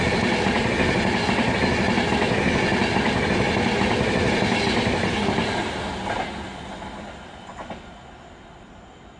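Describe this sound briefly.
Class 390 Pendolino electric express train passing through a station at speed.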